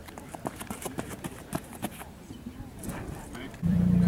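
Footfalls of a high jumper's run-up on a rubberized track: a quick, uneven series of sharp slaps that stops about two seconds in. Near the end a loud, steady low rumble starts suddenly.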